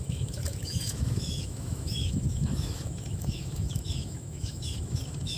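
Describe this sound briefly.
Outdoor lake ambience: a low rumble of moving water.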